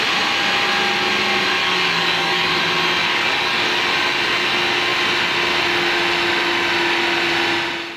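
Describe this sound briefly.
A 2022 Honda Civic Si's 1.5-litre turbocharged four-cylinder running under load on a chassis dyno, with engine and roller noise held steady while its pitch climbs slowly.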